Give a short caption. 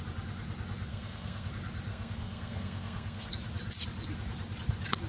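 Newborn long-tailed macaque squeaking.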